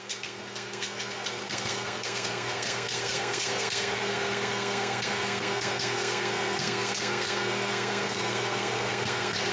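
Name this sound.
popcorn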